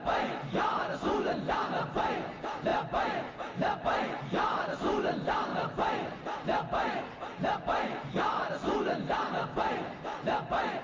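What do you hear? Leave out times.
A large crowd of men shouting religious slogans in unison.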